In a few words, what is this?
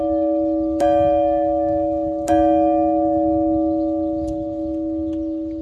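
bell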